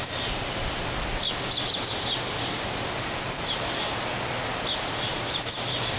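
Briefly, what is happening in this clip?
Desert outdoor ambience.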